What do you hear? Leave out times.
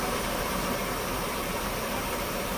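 Two-cylinder steam engine of a steam yacht running steadily: a continuous hiss over a low mechanical hum, with no distinct beats.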